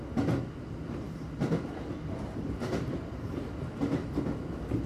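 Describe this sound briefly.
JR West 227 series electric train running along the line.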